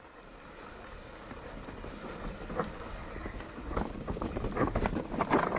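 Nukeproof Mega mountain bike descending a dirt and rocky trail: tyres rolling and the bike clattering over stones, the rattles growing denser from about halfway. Wind rumbles on the microphone throughout.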